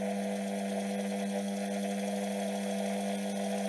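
Indesit washing machine universal motor (brushed, with commutator) running free on its bench mount with a steady, even hum.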